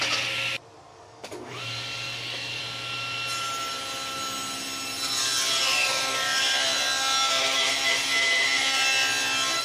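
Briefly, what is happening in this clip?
Table saw running steadily while ripping wood, in two cuts. The first is a thin strip fed with a push stick.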